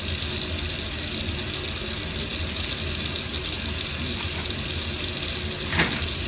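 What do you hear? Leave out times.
Tap water running steadily into a sink.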